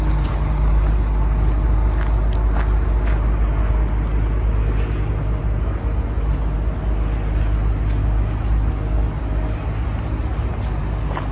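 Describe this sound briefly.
Komatsu PC490LC-11 crawler excavator's diesel engine idling with a steady low rumble.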